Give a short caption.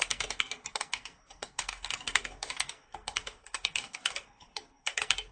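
Typing on a Keebio Fourier split mechanical keyboard with Gazzew Boba U4T tactile switches on 65 g springs and PBT MA-profile keycaps: a fast, steady stream of keystrokes.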